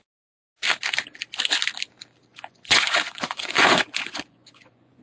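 A Bowman baseball card pack's wrapper being crinkled and torn open by hand, in three irregular rustling bouts, the loudest about three and a half seconds in.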